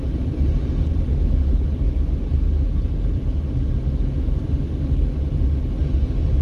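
Steady low rumble of a Mercedes-Benz car driving at low speed, heard from inside the cabin: engine and tyre noise on the road.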